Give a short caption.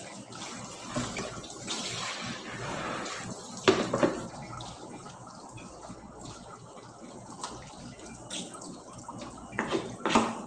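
Kitchen tap running into a sink while a cloth is scrubbed and rinsed under it by hand, with irregular splashes and knocks.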